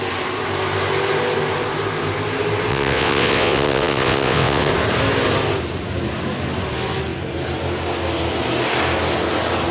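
Street stock race cars running at speed around a dirt oval. The engine sound swells to its loudest about three and a half seconds in as the cars come by, then eases off a little.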